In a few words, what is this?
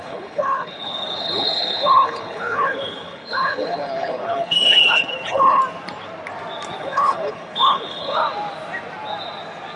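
wrestling shoes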